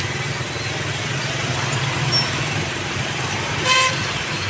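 Steady low engine rumble of road traffic, with a short vehicle-horn toot about four seconds in.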